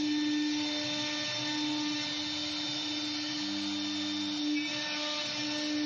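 1325 CNC router spindle running with a steady tone while its bit carves a relief pattern into a wood door panel, the noise of the cut running underneath. A second, lower tone joins for about a second midway.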